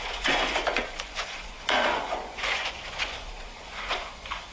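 Plastic wrapping crinkling and rustling in several short bursts as it is handled and pulled out of a stainless-steel deck oven, with a few light knocks.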